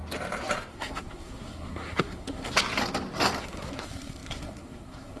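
A child's bicycle being picked up off concrete: its frame and parts rattle and clatter, with a few sharp clicks in the middle.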